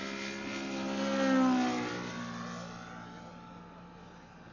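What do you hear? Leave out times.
Radial engine of a large-scale RC Yakovlev Yak-55M aerobatic model flying past.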